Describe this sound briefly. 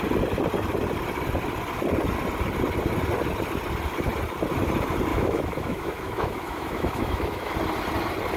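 Paccar MX-13 diesel engine of a 2019 Peterbilt 389 idling steadily.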